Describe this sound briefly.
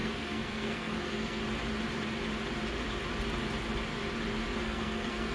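Office colour laser copier printing a full-colour copy.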